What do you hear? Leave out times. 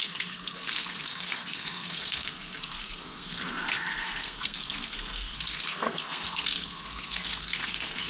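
Water running from an outdoor tap and splashing onto stone paving as a man washes under it, in uneven splashes. A steady high insect drone sounds behind it.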